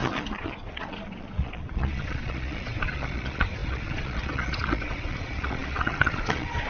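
Mountain bike being ridden uphill: a steady low rumble of road and wind noise, strengthening about one and a half seconds in, with scattered light clicks from the bike.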